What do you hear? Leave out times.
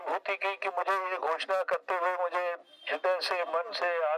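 A man speaking Hindi into a handheld microphone.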